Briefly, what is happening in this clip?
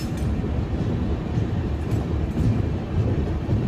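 East Coast Express passenger train rolling along a station platform, its wheels rumbling steadily on the track.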